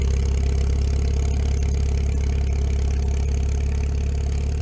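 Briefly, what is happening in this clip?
Engine of a 1940 International Harvester T-9 crawler tractor running steadily under load as it drags a large tree through deep snow.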